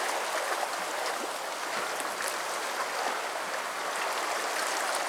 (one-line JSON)
{"title": "El Prat de Llobregat, Espagne - Llobregat - Barcelone - Espagne - Plage de la Roberta", "date": "2022-07-24 14:30:00", "description": "Llobregat - Barcelone - Espagne\nPlage de la Roberta\nAmbiance de la plage, sur la digue, au bout de la piste de décollage de l'aéroport.\nZOOM F3 + AKG 451B", "latitude": "41.28", "longitude": "2.07", "timezone": "Europe/Madrid"}